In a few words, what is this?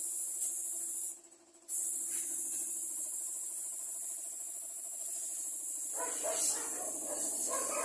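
spray gun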